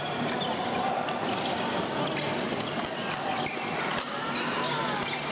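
Badminton rally: repeated sharp racket strikes on the shuttlecock, irregularly spaced, over steady background noise of a busy sports hall.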